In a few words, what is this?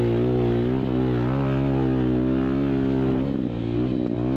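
dirt bike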